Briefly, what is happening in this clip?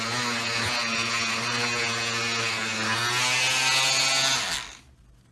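Handheld electric oscillating multi-tool running steadily with a microfiber-wrapped blade, buffing polish into aluminum motorcycle cylinder fins.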